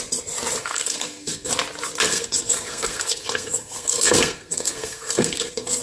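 Hands folding chocolate chunks into soft cookie dough in a mixing bowl: irregular clicks and rustling as the chunks and dough are worked against the bowl, the loudest click a little before four and a half seconds in.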